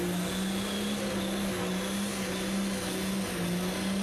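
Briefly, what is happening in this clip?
Modified tractor's diesel engine running flat out under full load as it drags a tractor-pulling sled. It makes a loud, steady high-revving drone that wavers only slightly in pitch.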